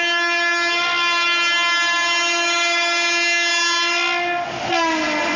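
A WAP7i electric locomotive's horn is held in one long, steady blast as the train approaches at speed. About four and a half seconds in, the locomotive passes and the horn's pitch drops. After that comes the loud rushing of LHB coaches going by at speed, with a clickety-clack from the wheels.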